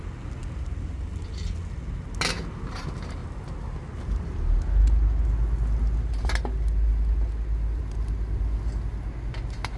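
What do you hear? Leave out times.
Metal kebab skewers clinking now and then as they are handled on a charcoal grill and set on a metal tray: a few sharp clicks.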